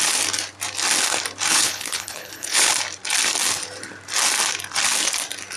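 Clear plastic packaging bag crinkling as the turtle squishy toy sealed inside it is squeezed and released by hand, over and over, about twice a second.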